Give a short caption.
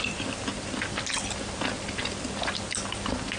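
Close-miked chewing and biting of boiled pork offal and green papaya salad.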